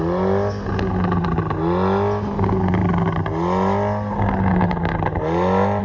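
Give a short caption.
Mini John Cooper Works' turbocharged four-cylinder engine revved hard through its centre twin exhaust, with the sound-level meter held at the tailpipes. Five rev blips come in quick succession, each a quick rising surge that settles back, over a steady drone between them.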